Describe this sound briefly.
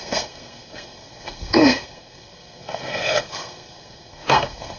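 Handling noise from a handheld camera being moved around: scattered rustles and light knocks.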